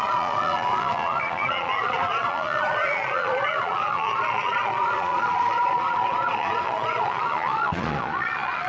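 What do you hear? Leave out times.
Several fire engine sirens sounding at once, answering a large fire: slow wails rising and falling over rapid yelps, overlapping out of step.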